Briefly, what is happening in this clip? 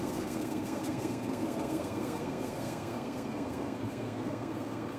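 Rhaetian Railway Capricorn electric multiple units rolling past in a steady, continuous run of wheel and running noise, with a faint high wheel squeal.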